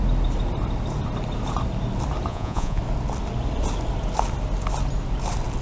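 Footsteps walking over dry leaf litter and sandy ground, about two steps a second, over a low steady rumble.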